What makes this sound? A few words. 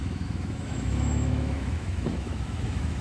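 traffic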